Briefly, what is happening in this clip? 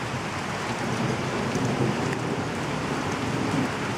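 Heavy rain pouring down steadily.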